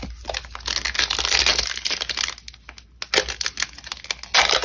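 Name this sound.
foil wrapper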